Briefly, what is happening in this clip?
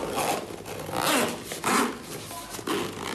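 The zipper of a hard-shell pencil case is drawn along in a series of short rasping pulls as the case is zipped shut, with the case being handled between pulls.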